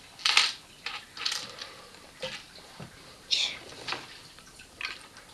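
Plastic Lego bricks clicking and clattering as pieces are picked over in a metal tray and pressed together by hand, in a string of short, irregular clicks.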